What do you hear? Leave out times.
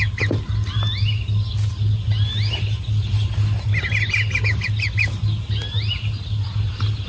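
Ducklings peeping in quick runs of short, high notes, over and over.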